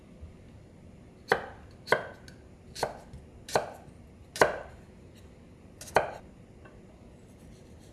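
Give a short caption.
Kitchen knife cutting a garlic clove on a wooden cutting board: about six separate knocks of the blade on the board.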